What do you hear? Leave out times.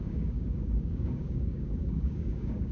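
Steady low room hum and rumble with no distinct events.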